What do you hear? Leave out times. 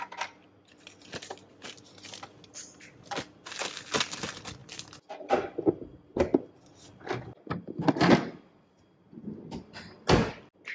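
Handling noises of packing snacks: a plastic zip-lock bag rustling and crinkling as pretzels are dropped into it, with irregular knocks of things set down on a wooden cutting board.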